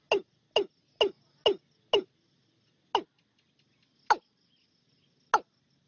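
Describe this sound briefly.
Watercock giving a series of short, sharp 'tok' calls.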